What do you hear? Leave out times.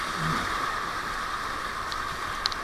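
Whitewater rapids rushing steadily around a kayak running a rocky creek, with scattered small splashes and ticks of water.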